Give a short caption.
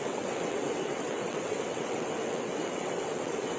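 Waterfall pouring steadily into a rock plunge pool, a constant rushing of water.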